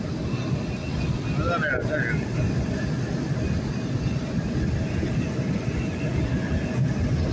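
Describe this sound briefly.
Steady in-cabin road noise of a vehicle cruising on a highway.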